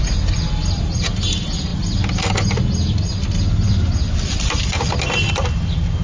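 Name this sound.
plastic parts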